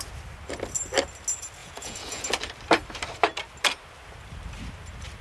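Small metal objects clinking and jingling with a high ringing, followed by several separate sharp knocks, over a steady low rumble.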